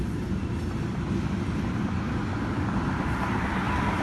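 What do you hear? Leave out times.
Coal hopper cars of a freight train rolling past with a steady rumble of wheels on rail.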